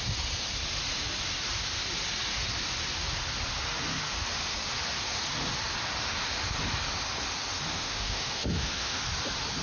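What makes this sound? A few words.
steam locomotive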